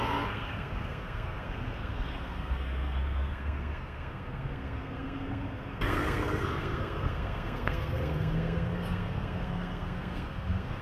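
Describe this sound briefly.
Street traffic at a city intersection: motorbike and car engines running and passing, a steady low rumble with an engine drone that swells and fades.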